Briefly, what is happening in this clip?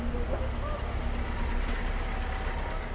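Low engine rumble of a double-decker bus driving past along a city street, over general traffic noise.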